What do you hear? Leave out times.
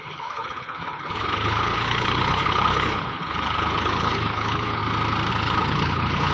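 Swaraj 960 FE tractor's three-cylinder diesel engine working under load as it pulls an overloaded trolley of soil over soft ground. The engine note steps in pitch and breaks off abruptly a few times.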